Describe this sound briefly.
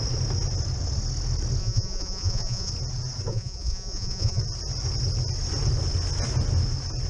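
Chevrolet Niva driving over a snowy forest track, heard from a camera mounted on the outside of the car.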